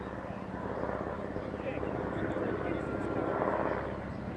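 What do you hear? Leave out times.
Helicopter flying high overhead, its rotor giving a steady, fast beating throughout, with voices murmuring in the background.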